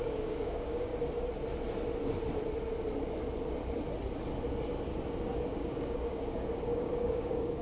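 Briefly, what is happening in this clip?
Tokyo Metro 10000 series subway train heard from inside the car as it runs through a tunnel: a steady, loud rumble of wheels on rail.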